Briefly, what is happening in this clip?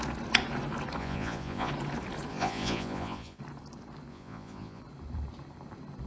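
Pork, kimchi and seasoning sizzling as they are stir-fried in an earthenware pot.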